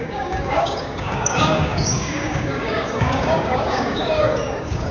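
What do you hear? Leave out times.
A basketball bouncing on a hardwood gym floor in repeated short strikes as play moves upcourt, with players and spectators calling out throughout in a large gym.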